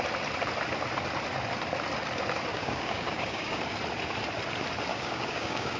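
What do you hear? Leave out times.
Steady rush of stream water flowing through a mesh net fish trap.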